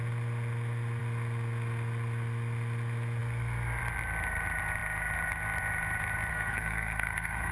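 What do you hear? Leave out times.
Motor and propeller of a Multiplex Mentor RC airplane, heard from the onboard camera: a steady drone with a high whine.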